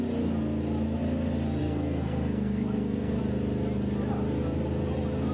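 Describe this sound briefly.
Pickup truck engine running hard in a mud pit, its revs rising and falling over and over as the driver works the throttle to push through the mud.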